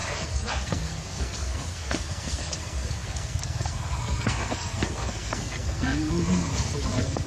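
Outdoor ambience: a steady low rumble with scattered light clicks, and a brief, faint voice-like gliding sound near the end.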